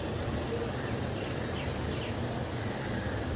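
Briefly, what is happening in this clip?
Steady low background rumble.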